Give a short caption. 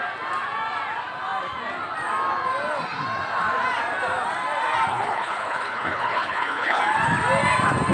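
A large crowd, mostly women, cheering and shouting with many overlapping high voices.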